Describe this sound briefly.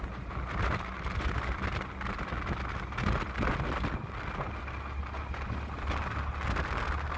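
Riding inside an auto-rickshaw: its small engine drones steadily under loud road and wind noise.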